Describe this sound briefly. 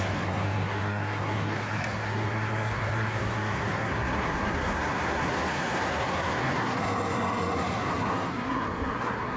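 Car traffic on a town street.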